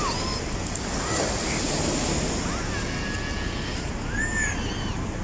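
Small waves washing steadily onto a sandy shore, with children's calls and shouts breaking in several times.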